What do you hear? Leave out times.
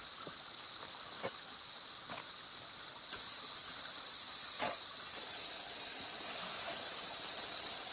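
Night chorus of crickets, a continuous high-pitched trill that never lets up.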